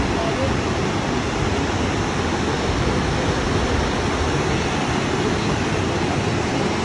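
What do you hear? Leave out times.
Steady rushing of a large waterfall: an even, unbroken noise of falling water.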